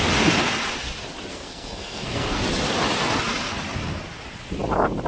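Small sea waves washing up a beach at the water's edge, surging in and drawing back in slow swells, with a closer wave breaking and foaming near the end.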